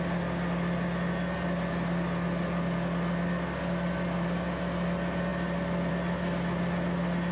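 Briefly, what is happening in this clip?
Kubota compact tractor's diesel engine running steadily under load while mowing with a PTO-driven rotary brush cutter.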